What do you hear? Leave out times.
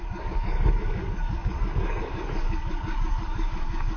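Engine of a motorised outrigger boat (bangka) running steadily under way.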